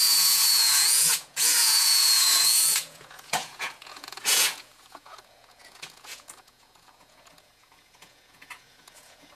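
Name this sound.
drill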